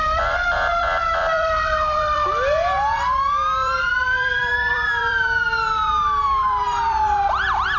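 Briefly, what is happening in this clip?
Several emergency-vehicle sirens sounding at once: overlapping slow wails rise and fall.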